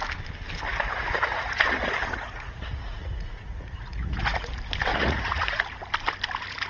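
A hooked small bass being reeled in, thrashing and splashing at the water's surface in the second half, over a steady low rumble of wind on the microphone.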